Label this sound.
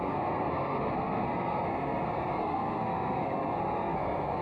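crowd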